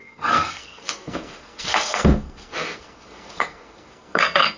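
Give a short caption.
Woodworking tool sounds.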